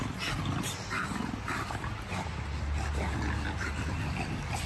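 American bully dogs making short dog noises, several in quick succession in the first two seconds, over a low steady rumble.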